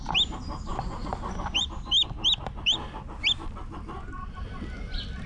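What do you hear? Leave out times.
Newly hatched chicks peeping in quick runs of short, high, falling notes, with a broody hen's lower clucking underneath.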